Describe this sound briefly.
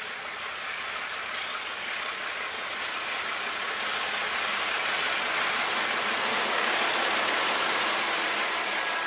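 Several 48 class Alco diesel-electric locomotives working a freight train, their six-cylinder Alco 251 engines running under load.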